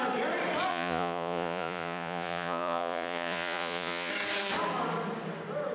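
Roadrunner-class race car engines running hard past the fence, their pitch climbing and levelling off as the cars accelerate, with the loudest, noisiest pass about four and a half seconds in.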